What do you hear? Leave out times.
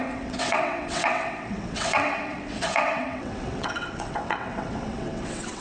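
Kitchen work sounds: a run of about nine sharp knocks at an uneven pace, each with a short ring.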